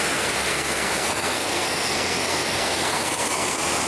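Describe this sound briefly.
Mitte Waterfalls' wide cascade roaring: a steady rush of falling water.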